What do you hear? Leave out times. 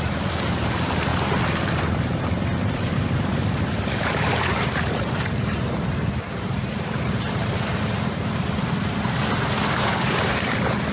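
Steady low drone of an approaching fishing trawler's engine.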